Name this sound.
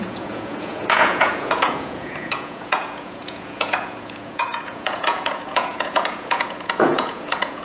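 spoon stirring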